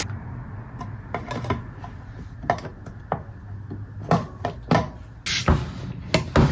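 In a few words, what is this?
plastic bag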